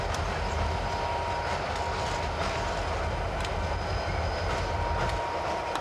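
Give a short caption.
CSX diesel-electric locomotives rolling slowly past.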